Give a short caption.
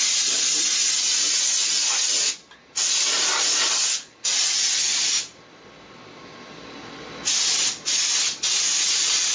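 Air-powered engine-cleaning gun spraying water drawn up its suction hose, giving loud hissing blasts of compressed air and mist.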